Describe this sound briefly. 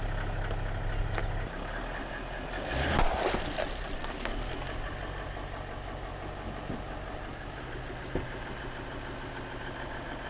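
Car engine running at low speed while a tyre rolls over plastic cups of water: a dense run of sharp cracks and crunches as they split. Later comes one loud pop, a liquid-filled balloon bursting under the tyre.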